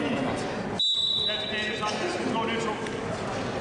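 A referee's whistle blown once about a second in: one shrill, steady blast lasting about a second, which in wrestling stops the action.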